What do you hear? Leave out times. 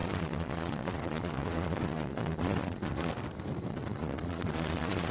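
Wind buffeting the microphone of a camera on a moving motorcycle: a steady, loud rush of air, with the running noise of the motorcycles mixed in beneath it.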